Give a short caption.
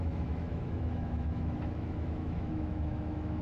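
Optare Versa single-deck bus heard from inside the passenger saloon while under way.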